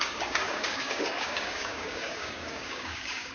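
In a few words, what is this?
water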